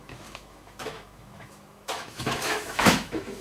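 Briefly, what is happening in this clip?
Hands handling plastic Lego bricks: a few single clicks.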